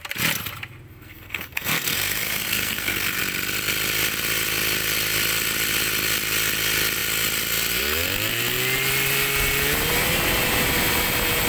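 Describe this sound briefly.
Kioritz 260 brush cutter's two-stroke engine pull-started.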